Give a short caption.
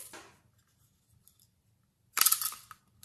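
Small plastic containers of glitter and sequins being handled and shaken out over a glass dish of slime: irregular clicks, taps and short rustles.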